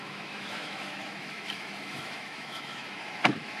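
Power-deploying running board on a 2017 GMC Sierra Denali, its electric motor running with a steady low hum after the step button is pressed and stopping about two seconds in. A single sharp click follows about three and a half seconds in.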